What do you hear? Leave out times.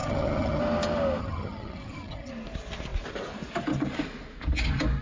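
Zettelmayer wheel loader's diesel engine running with a steady whine.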